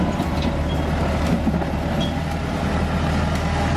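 Landini DT85 tractor's diesel engine running with a steady low drone as its front blade pushes a load of mud and soil.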